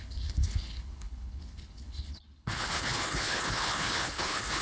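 Handling noises with a low thump about half a second in. Then, after a sudden cut, a brush scrubbing the wet, foam-covered vinyl convertible top in repeated strokes, louder than what came before.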